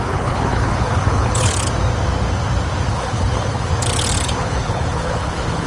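An insect calling outdoors: two short, high, buzzy bursts about two and a half seconds apart, over a low steady rumble.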